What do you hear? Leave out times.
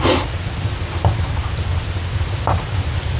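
Wood fire burning in a cast-iron wood stove.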